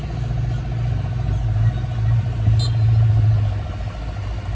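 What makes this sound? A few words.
bulldozer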